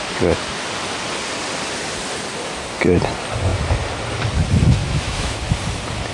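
Open-air background hiss, with irregular low rustling in the second half.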